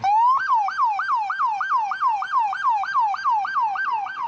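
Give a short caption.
Sheriff's patrol car siren, loud and close.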